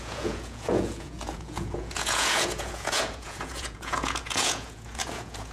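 Nylon fabric flaps and webbing of a ballistic vest being handled, giving irregular rustles, scrapes and clicks, with the loudest rasp, about half a second long, a little over two seconds in.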